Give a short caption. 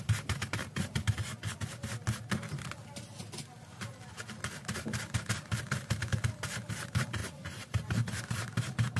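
A flat paintbrush dabbing thick acrylic paint through a plastic mesh onto a canvas.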